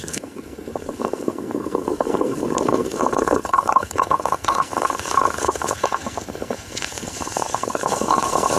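Rough scraping and crackling of a child sliding down a hard, icy snow slope on the seat of his clothes, a fast run of small irregular scrapes and crunches.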